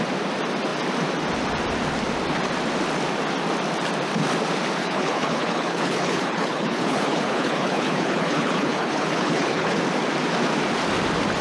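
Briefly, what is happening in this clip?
River rapids rushing around a canoe: a steady loud rush of whitewater, mixed with wind on the microphone.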